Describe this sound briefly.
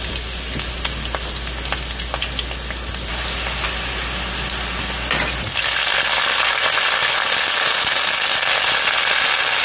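Garlic and cabbage stir-frying in hot oil in a wok: a steady sizzle with scattered scrapes and taps of a spatula.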